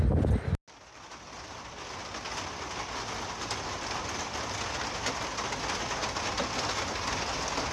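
Steady rain falling, a soft hiss of drops that fades in after a loud low rumble cuts off about half a second in, with birds calling through it.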